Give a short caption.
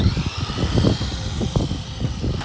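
The electric motor of a 1:18-scale RC truck whines, its pitch rising and falling as it speeds up and slows.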